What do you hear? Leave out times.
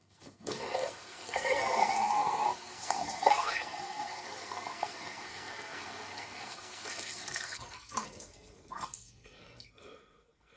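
Shower water spraying onto a man's head as he wets his hair.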